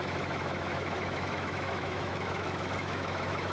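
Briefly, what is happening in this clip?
Heavy truck engine running steadily at a deep rumble.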